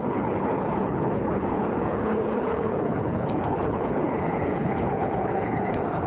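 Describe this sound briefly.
Go-kart motor heard from the driver's seat while lapping a track, its pitch drifting up and down as speed changes through the corners, over steady running noise.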